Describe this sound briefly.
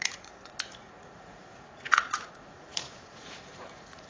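Ingredients being added to minced meat in a glass mixing bowl.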